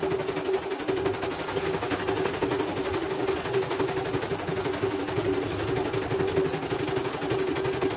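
CNY portable embroidery machine stitching at speed: a rapid, even patter of needle strokes over a steady motor hum. It is a test run after its power supply and motor were replaced.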